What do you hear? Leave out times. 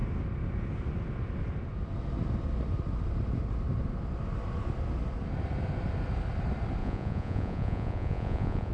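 Yamaha motorcycle riding at road speed: the engine runs steadily under heavy wind noise on the bike-mounted camera's microphone.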